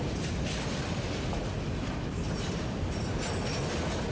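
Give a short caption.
Freight train of enclosed autorack cars rolling steadily past close by: a continuous loud rumble of steel wheels on rail with rapid clicking of the wheels over the track.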